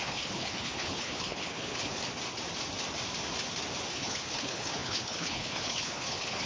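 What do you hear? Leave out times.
Power looms running together in a weaving shed: a dense, steady mechanical clatter of many fast-beating looms that holds at one level throughout.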